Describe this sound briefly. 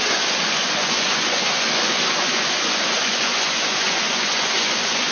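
A thin, low-flow waterfall splashing steadily into a pool below, an even rush of water.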